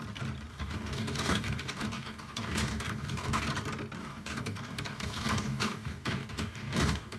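Soapy water swishing in a glass bowl as small plastic model parts are swirled around in washing-up liquid, with scattered sharp clicks and crackles.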